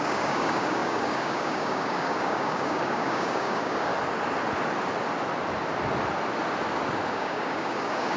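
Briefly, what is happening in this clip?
Stormy sea surf breaking on a sandy beach: a steady wash of waves, with louder hissing surges now and then. Wind buffets the microphone in a few brief low thumps.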